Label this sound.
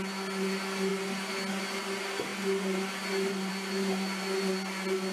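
orbital sander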